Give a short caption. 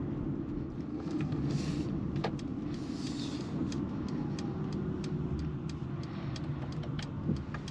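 Inside the cabin of a Mercedes EQB 350 4MATIC electric SUV driving at low speed.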